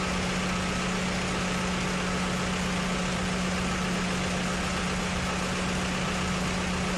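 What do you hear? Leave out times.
Loud, steady drone of running machinery, a strong low hum over a constant rushing noise, with no breaks or changes.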